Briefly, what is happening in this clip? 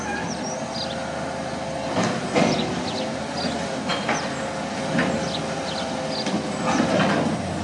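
Labrie Automizer side-loading garbage truck on a Peterbilt chassis, its engine running as it works its route and moves slowly forward.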